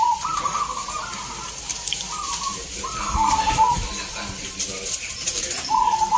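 Several zebra doves (perkutut) cooing, their repeated coo phrases stepping between a higher and a lower note and overlapping one another.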